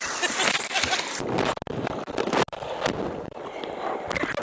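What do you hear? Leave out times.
Loud, turbulent rushing of whitewater with wind buffeting the microphone and scattered knocks against it.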